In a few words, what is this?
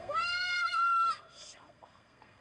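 human voice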